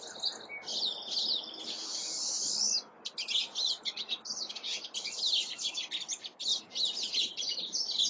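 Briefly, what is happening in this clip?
Several small songbirds chirping and twittering over one another in a dense, near-continuous chorus, with a couple of brief lulls.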